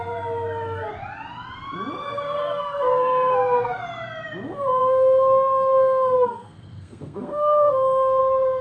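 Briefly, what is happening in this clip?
Small white dog howling in answer to a siren.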